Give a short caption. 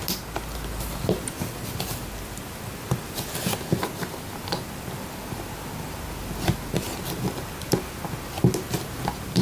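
Plastic LEGO bricks clicking and tapping as they are pressed together and handled on a tabletop, in irregular sharp clicks with short pauses between them.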